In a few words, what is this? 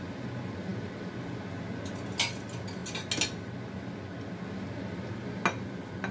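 spatula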